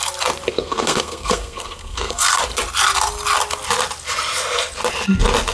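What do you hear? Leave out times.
Close-up crunching and chewing of chocolate-coated Pepero biscuit sticks, with many short, sharp crackly bites throughout.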